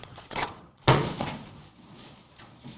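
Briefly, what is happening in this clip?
Trading-card packaging being torn open and crinkled by hand: the hobby box and its foil pack wrappers, in several crackling bursts with short pauses between them.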